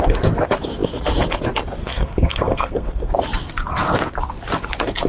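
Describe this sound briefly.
Close-miked chewing of a pizza slice: a dense run of wet mouth clicks and soft crust crunches.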